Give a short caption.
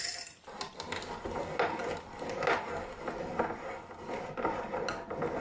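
Restored antique hand-cranked cast-iron sugar grinder being turned.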